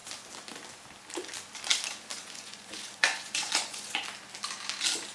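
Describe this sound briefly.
Light, irregular clicks and taps of small kittens moving about on a wooden floor.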